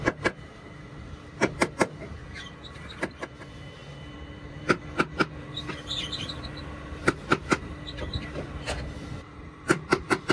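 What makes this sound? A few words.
hammer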